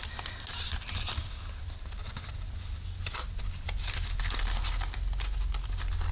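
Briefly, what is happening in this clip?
Clear plastic binder pockets and paper bills rustling and crinkling as they are leafed through by hand, with scattered light clicks of the pages and rings.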